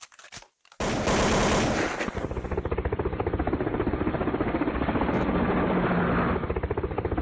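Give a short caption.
Sustained machine-gun fire: a few quieter scattered shots.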